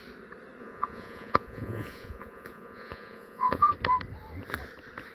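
Honey bees buzzing steadily from a mass of bees crawling in a tub by the hive. About three and a half seconds in, a few sharp knocks come along with three short whistled notes.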